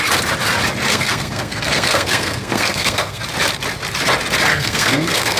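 Pieces of rusty corrugated iron roofing sheet being bent and pushed into a woven plastic sack: a run of irregular crunching, scraping and rustling.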